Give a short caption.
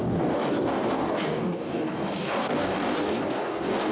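Film battle soundtrack of an air raid: aircraft engines, explosions and gunfire, loud and continuous throughout.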